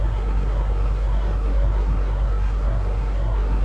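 Truma Aventa rooftop caravan air conditioner running in cooling mode off the inverter: a steady low hum under an even rush of fan air, with no change throughout.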